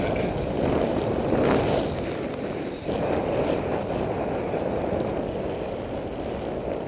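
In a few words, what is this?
wind noise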